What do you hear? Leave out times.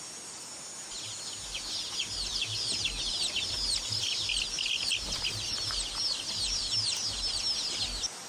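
Mostly a low steady hiss with a faint regular tick.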